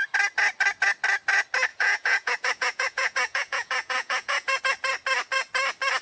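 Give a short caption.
Female red junglefowl (Gallus gallus) calling.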